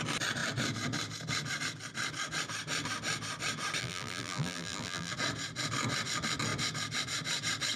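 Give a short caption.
Jeweler's saw with a fine blade cutting through thin sheet metal in rapid, even strokes, piercing out the openings of an engraved pendant design. The rasping runs steadily throughout.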